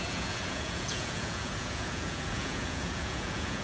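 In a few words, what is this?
CNC router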